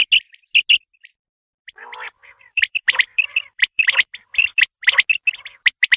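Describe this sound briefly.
Common quail calling: sharp, repeated call notes, some with a lower rough edge.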